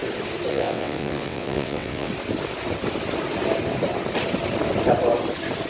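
Indistinct voices talking over a steady rushing background noise, with no clear words.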